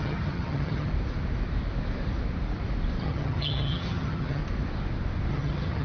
Xiuchuan St., Sanxia Dist. - In a square
In a square in front of the old house, Old people, Bird calls, Traffic Sound
Binaural recordings
Sony PCM D50 + Soundman OKM II
Sanxia District, New Taipei City, Taiwan, July 2012